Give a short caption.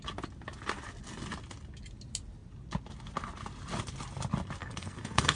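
Packaging of a trading-card blaster box being torn open and handled: irregular tearing, crinkling and small clicks.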